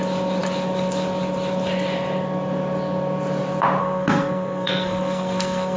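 A steady electrical hum under soft rolling of paratha dough on a floured stone counter with a wooden rolling pin. About four seconds in come two sharp knocks and a lighter third one as the wooden pin is set down on the counter and the dough is turned by hand.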